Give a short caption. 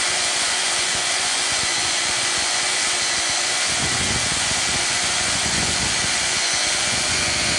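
Milwaukee portable bandsaw (portaband) starting at once and running loudly and steadily as its blade cuts through a clamped helix of 304 stainless steel bar, with a steady high whine over the cutting noise.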